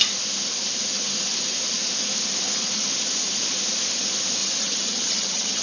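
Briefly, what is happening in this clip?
Arc welding sizzling and hissing steadily.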